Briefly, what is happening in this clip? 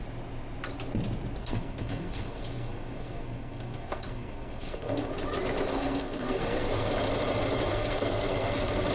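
Electric sewing machine stitching in runs.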